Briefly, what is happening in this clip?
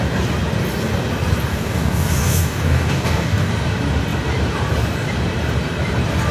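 Loaded steel-coil freight cars rolling past: a steady rumble of steel wheels on the rails.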